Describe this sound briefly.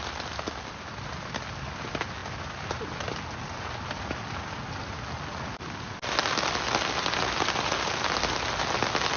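Steady rain falling.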